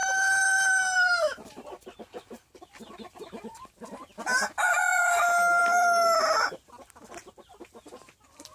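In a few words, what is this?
rooster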